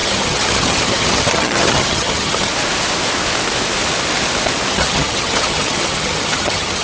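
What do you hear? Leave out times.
Steady outdoor hiss, with faint distant shouts from the field.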